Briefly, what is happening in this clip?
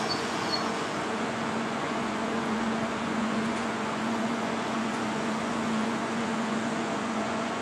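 Kintetsu 30000 series Vista EX express train creeping slowly up to a standing train for coupling, with a steady hum and a constant low tone from its equipment.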